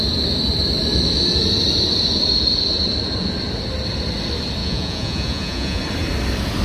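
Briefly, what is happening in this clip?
Articulated low-floor tram passing close by: its running gear rumbles.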